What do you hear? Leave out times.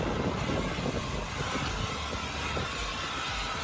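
Propane torch burning with a steady hiss, preheating a cast iron semi-truck brake drum so it can be welded with nickel-iron rod.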